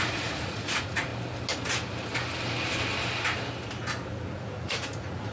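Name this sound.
model train motor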